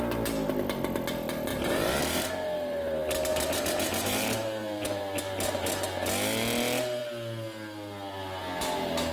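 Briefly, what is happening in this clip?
Freshly rebuilt Mobylette moped engine, a small single-cylinder two-stroke, running on its first runs.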